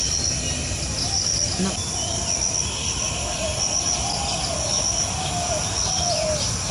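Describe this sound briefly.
Outdoor rural ambience: a bird calling over and over in short phrases.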